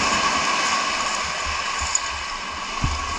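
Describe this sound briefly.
Wind buffeting the microphone in uneven gusts over a steady outdoor hiss.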